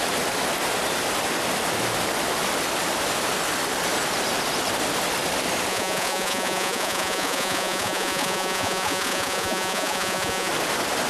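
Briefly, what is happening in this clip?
Steady rush of a rocky mountain headwater stream, water pouring over boulders and small cascades.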